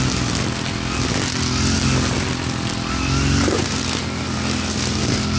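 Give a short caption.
Backpack brush cutter's small engine running at working speed while trimming grass, its pitch rising and falling as the cut loads and frees it. A few sharp knocks break in.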